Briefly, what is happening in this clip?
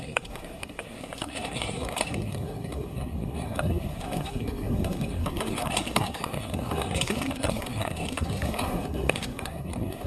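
Downhill mountain bike descending a rough dry dirt trail: tyres rumbling over dirt, roots and rocks, with constant rattling and knocking from the bike over the bumps and a heavy low rush of air on the camera microphone.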